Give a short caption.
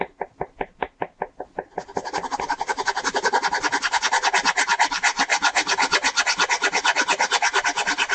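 Ballpoint pen hatching on paper: rapid, repeated back-and-forth scratching strokes.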